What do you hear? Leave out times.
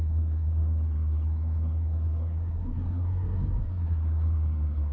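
Steady low road and engine rumble inside a Nissan's cabin while driving.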